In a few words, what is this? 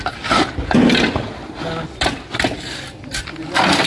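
knocking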